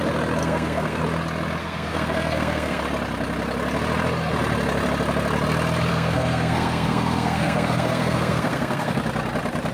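Solis 5015 tractor's diesel engine running steadily while working the field with a rear-mounted rotary tiller. The sound falls away sharply about nine and a half seconds in.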